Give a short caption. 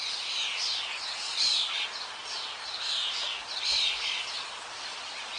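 Many birds chirping rapidly in quick overlapping calls, over a steady rush of running water.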